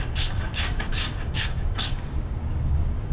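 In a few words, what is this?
ratchet wrench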